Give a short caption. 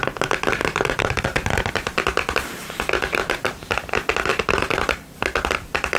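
Fast finger tapping on a phone case held right at the microphone: a dense, unbroken stream of small clicks.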